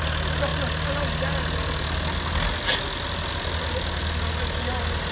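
Massey Ferguson 265 tractor's three-cylinder diesel engine running steadily at low revs, with one short knock about three seconds in. Faint voices are heard behind the engine.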